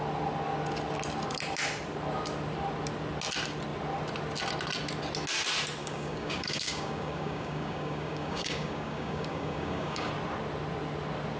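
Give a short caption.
Irregular clicks and knocks of hard plastic and a metal-cased AA battery as the battery is handled and pushed into a small pistol-grip RC transmitter.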